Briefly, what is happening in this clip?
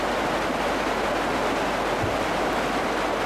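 Water rushing steadily over the rocks of a shallow Class II riffle, with a few faint knocks now and then.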